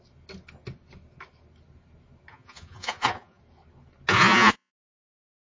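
Light clicks and knocks of a plastic lid and glass blender jar being handled and fitted. About four seconds in comes a loud burst of noise lasting half a second, then the sound cuts off suddenly.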